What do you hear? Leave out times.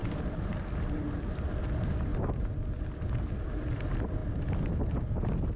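Wind buffeting the microphone of a bicycle-mounted camera while riding, a steady loud rushing.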